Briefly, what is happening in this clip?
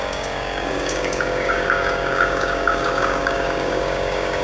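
IMONS Mini capsule espresso maker: a single beep.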